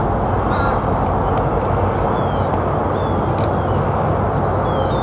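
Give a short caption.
Crows cawing in short, repeated calls over steady background noise.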